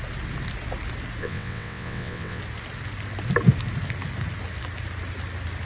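Distant 4x4 crawling in low range over a rutted dirt trail: a low, steady engine rumble under scattered light ticks and patter. There is a sharp thump about three and a half seconds in and a couple of softer thumps near the end.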